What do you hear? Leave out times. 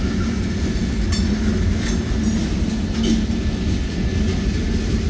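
Freight train cars rolling past: a steady low rumble of steel wheels on rail.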